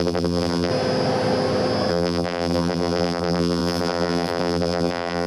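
Overhead travelling crane running as it carries a lifted railway car body: a steady machine hum with a constant high whine.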